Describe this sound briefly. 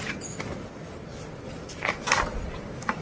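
Paper textbook pages being turned by hand.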